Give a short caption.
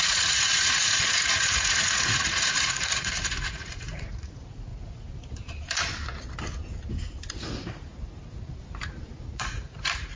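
Diecast model car handled in the hands.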